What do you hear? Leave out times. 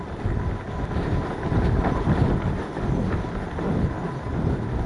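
Mountain bike riding fast down a dirt singletrack: tyre rumble on the trail mixed with wind buffeting the microphone, with a few sharp clicks and rattles from the bike over bumps.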